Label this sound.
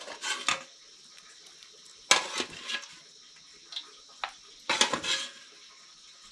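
pot and spatula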